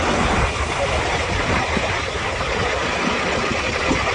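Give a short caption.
Semi-truck diesel engine idling steadily, with gusts of wind buffeting the microphone.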